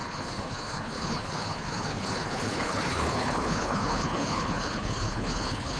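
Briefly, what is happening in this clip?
Outdoor road traffic noise, the steady hiss and rumble of passing vehicles.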